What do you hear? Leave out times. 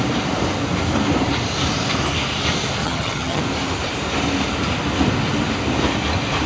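Passenger coaches rolling past a station platform.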